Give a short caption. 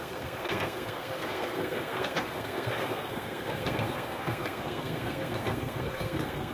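Miniature railway carriage running along the track: a steady rumble of the wheels on the rails.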